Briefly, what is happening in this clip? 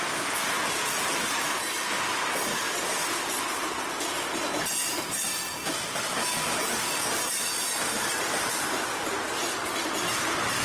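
Freight train of loaded tank cars rolling past close by: steady steel wheel-on-rail noise with clicks of the wheels over rail joints, and brief high squeals from the wheels a couple of times.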